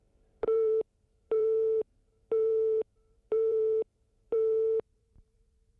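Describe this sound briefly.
Telephone busy tone on an answering-machine tape after the caller hangs up.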